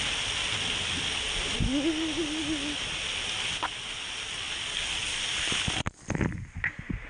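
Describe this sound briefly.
Water from a pool play structure's jets and spouts rushing and splashing steadily onto and around a waterproof action camera.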